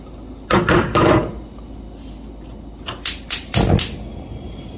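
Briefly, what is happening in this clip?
The last splash of water poured into a stainless-steel pot of cut potatoes.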